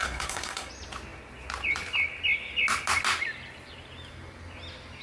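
Hard plastic action figure clicking and knocking as its jointed limbs are handled, in sharp clicks near the start, around two seconds and around three seconds in. A run of short high chirps sits between the clicks, with a few more near the end.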